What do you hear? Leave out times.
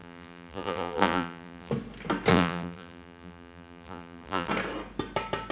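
Stainless steel Thermomix mixing bowl clunking and knocking as it is handled and seated back in the machine's base: several separate knocks.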